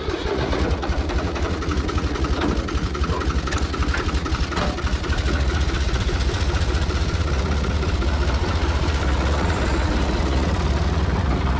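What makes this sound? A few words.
tractor engine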